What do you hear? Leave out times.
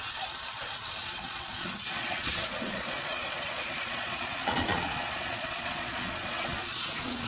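A tap running steadily into a sink, with a few light knocks, as just-boiled noodles are drained and rinsed.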